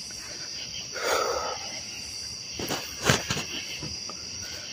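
Steady high-pitched chorus of night insects. About a second in there is a short rustle, and around three seconds in a few sharp knocks.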